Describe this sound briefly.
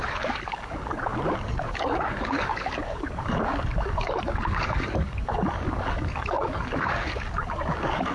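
Kayak paddle dipping and pulling through calm water, stroke after stroke, with irregular splashes and drips of water running off the blades.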